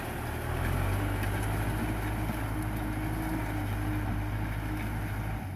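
Kubota M6040 tractor's four-cylinder diesel engine running steadily under load as it pulls a disc plough through the soil, a low even drone that drops a little near the end.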